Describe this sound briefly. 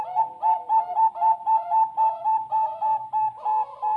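Perkutut bangkok zebra dove cooing.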